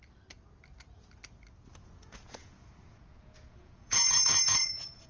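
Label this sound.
bicycle bell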